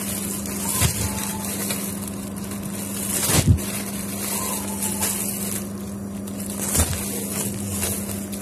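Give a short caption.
Clear plastic packaging crinkling and rustling irregularly as hands handle and unwrap plastic-wrapped goods, with a steady low hum underneath.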